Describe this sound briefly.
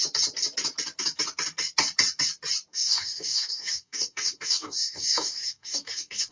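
A fork whisking plantain waffle batter in a bowl.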